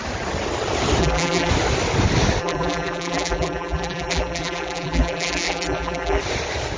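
Loud sea waves breaking and washing over dark boulders on a rocky shore, a steady rushing surf that swells about one and a half seconds in. Low gusts of wind buffet the microphone now and then.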